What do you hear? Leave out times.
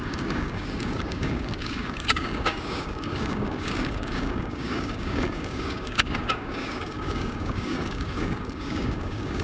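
Steady rush of wind over a handlebar-mounted camera and tyre noise from a road bike riding along a tarmac lane, with a few sharp ticks.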